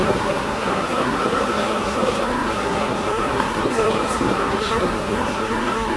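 Tobu 10000 series electric train running between stations, heard from inside the car above the main controller: a steady rumble of motors and wheels on rail, with the air conditioning running and a steady hum.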